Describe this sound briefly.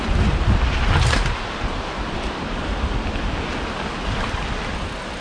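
Wind buffeting the microphone of a mountain-bike-mounted camera at speed, over the rumble of tyres on a dirt trail, with scattered clicks and rattles from the bike.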